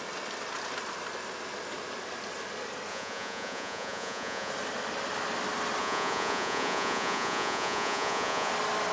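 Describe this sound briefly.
Four-row combine harvester running under load while cutting lodged rice, its engine and threshing machinery making a loud, steady drone with a constant hum.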